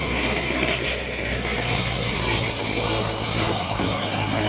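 New Holland Dabang 85 tractor's diesel engine running steadily under load as it pulls a laser land-leveller blade through sandy soil.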